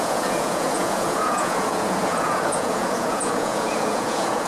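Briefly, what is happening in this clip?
Steady outdoor background hiss with a faint low hum, over which a few very brief, faint, high-pitched small-bird calls sound now and then.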